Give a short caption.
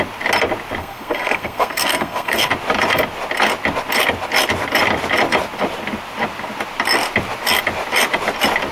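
Hand ratchet clicking in short repeated bursts as it runs nuts and bolts onto a new lower control arm on a 2009 Chevrolet Aveo's front suspension.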